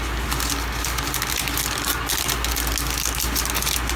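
Clear plastic stamp packaging crinkling and crackling in a series of small, sharp clicks as it is handled and set down, over a steady low hum.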